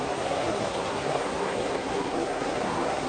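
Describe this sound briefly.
Steady rushing of water from a FlowRider sheet-wave machine, its pumped sheet of water surging up the ride surface without a break.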